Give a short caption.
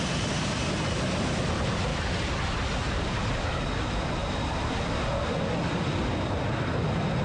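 F-35B's F135 jet engine running on a carrier flight deck: a steady jet roar with a high turbine whine.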